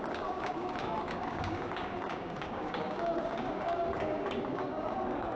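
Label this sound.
crowd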